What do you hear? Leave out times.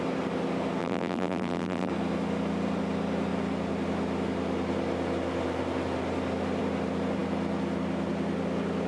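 Beechcraft Queen Air's twin piston engines and propellers running steadily in descent, heard inside the cockpit as an even drone with several steady low tones.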